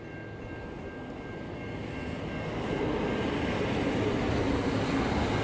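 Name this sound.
train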